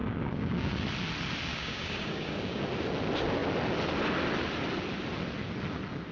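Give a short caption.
A train-pushed snow plow ramming through a deep drift.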